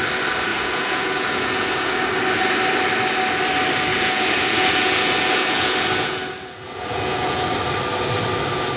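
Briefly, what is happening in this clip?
Tupolev Tu-204C freighter's twin turbofan engines whining steadily at low taxi power, with several steady tones in the whine.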